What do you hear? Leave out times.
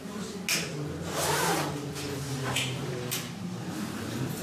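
Four sharp clicks or knocks at uneven intervals in a small echoing room, over a steady low background hum.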